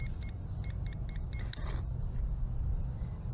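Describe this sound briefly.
Handheld metal-detecting pinpointer giving short, same-pitched beeps in quick irregular runs as it is probed over a metal target in the loose soil, over a steady low rumble.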